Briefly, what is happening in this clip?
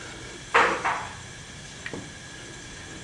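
Chicken broth poured from a carton into a pot of hot sauce.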